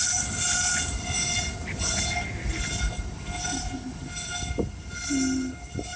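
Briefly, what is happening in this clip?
Freight cars of a CSX train rolling slowly past, their braking wheels giving a steady high squeal as the train stops.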